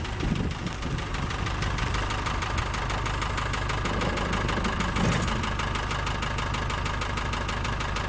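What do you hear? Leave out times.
Ford 555D backhoe's Ford diesel engine running steadily.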